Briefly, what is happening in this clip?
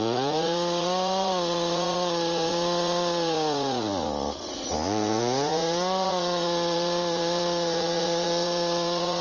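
Stihl MS170 two-stroke chainsaw running, its engine speed repeatedly sagging almost to a stall and picking back up.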